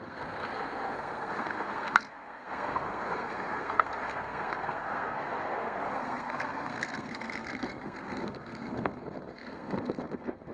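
Wind on the microphone and tyre and road noise of a bicycle riding along a city street, with two sharp clicks, about two and four seconds in.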